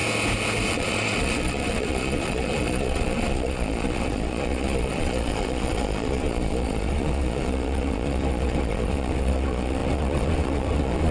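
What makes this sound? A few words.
aircraft engine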